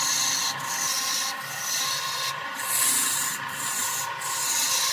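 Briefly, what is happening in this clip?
Wood lathe running with a steady motor hum while a hand-held turning tool cuts into a spinning log.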